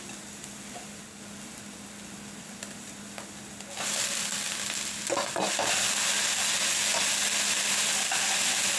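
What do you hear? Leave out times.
Garlic, dried shrimp, shiitake and shredded napa cabbage sizzling in oil in a nonstick frying pan while a plastic spatula stirs and taps against the pan.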